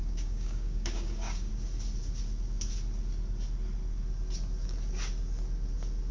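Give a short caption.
Steady low drone of a LINT diesel railcar heard from inside the carriage, with a few scattered clicks and knocks.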